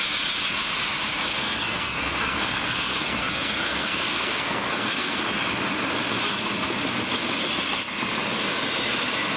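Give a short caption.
Double-stack intermodal container train passing close by, a steady loud rumble and clatter of well cars and wheels over rail joints.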